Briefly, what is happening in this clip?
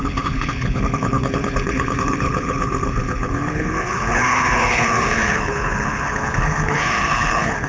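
Snowmobile engine revving.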